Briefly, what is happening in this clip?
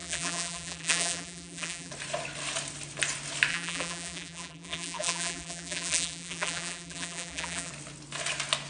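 Gloved hands tossing raw shrimp with salt and seasonings in a plastic bowl: irregular wet crackling and rustling of the shrimp against the bowl, over a steady low hum.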